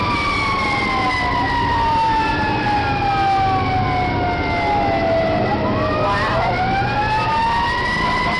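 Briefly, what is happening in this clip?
Rescue truck's wailing siren heard from inside the cab.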